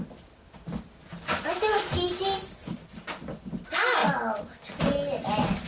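Unclear voices of a woman and a young child in a small room, with quiet gaps between; a sudden loud, high-pitched voice about three and a half seconds in.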